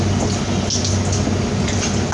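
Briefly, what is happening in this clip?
Raw chicken pieces being mixed by hand into a wet spice paste in a steel plate: soft wet squishing with scattered light clicks and taps against the metal, over a steady low hum.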